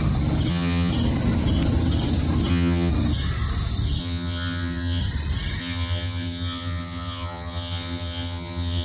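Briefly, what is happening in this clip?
Steady, high-pitched drone of insects, with a low rumble beneath it and a few faint chirps.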